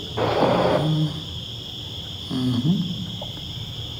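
Steady high-pitched insect chirring, with a faint voice murmuring briefly near the start and again just past halfway.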